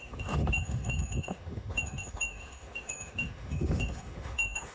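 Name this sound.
bell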